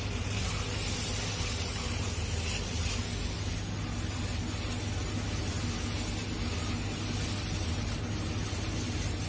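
Laser cutting machine running while it cuts a gold mirror acrylic sheet: a steady rushing of air over a low hum. It cuts off suddenly near the end.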